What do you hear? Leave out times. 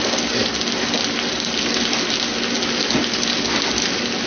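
Halibut steaks and cherry tomatoes sizzling in garlic butter in a frying pan: a steady crackle with scattered small pops.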